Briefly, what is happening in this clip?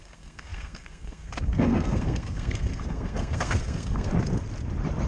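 Downhill mountain bike riding fast over a rocky dirt trail: wind buffets the camera microphone over tyre rumble and rattling knocks from the bike.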